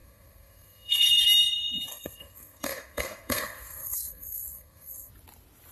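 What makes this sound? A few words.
whistle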